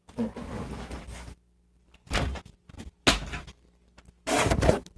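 A person moving about a small room: a rustle lasting about a second, then a few separate knocks and bumps, with a cluster of them near the end.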